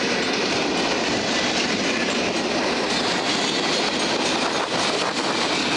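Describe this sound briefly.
Empty centerbeam lumber cars of a freight train rolling past at speed: a loud, steady rumble of steel wheels on the rails.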